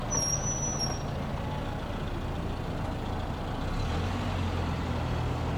Berlin: Vermessungspunkt Friedelstraße / Maybachufer - Klangvermessung Kreuzkölln ::: 18.09.2010 ::: 02:14